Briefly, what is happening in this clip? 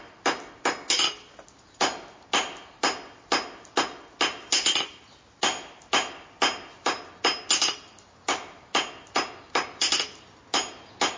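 Hand hammer striking red-hot coil-spring steel on an anvil, drawing it out into a square awl.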